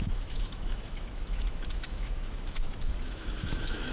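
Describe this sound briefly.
Wind buffeting the microphone with an uneven low rumble, with scattered sharp clicks and knocks from the climbing harness gear and the metal-and-fibreglass platform.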